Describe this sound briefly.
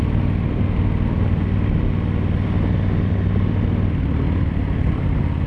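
Cruiser motorcycle engine running steadily under way, heard from the bike itself, with road and wind noise.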